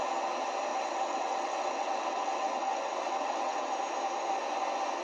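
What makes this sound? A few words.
gas turbine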